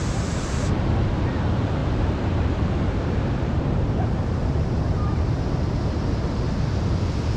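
A large waterfall rushing close by, a steady, loud wash of falling water.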